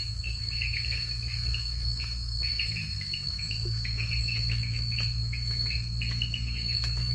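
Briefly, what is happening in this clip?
Night jungle insects: crickets chirping in rapid pulses over a steady high-pitched insect drone, with a low steady hum underneath.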